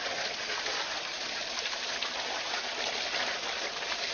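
Water gushing steadily from a pipe spout and splashing onto a shoe and the stone below, a constant hissing splash.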